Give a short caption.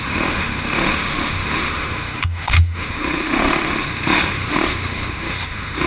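Dirt bike engine running while riding a rough trail, the throttle rising and falling, with clatter and scraping from the ride.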